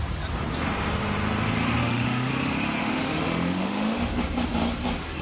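A vehicle engine revving, its pitch climbing steadily over a few seconds and rising again near the end.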